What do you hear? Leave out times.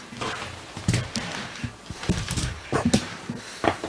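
Scattered knocks, taps and rustles of hands handling things on a tabletop.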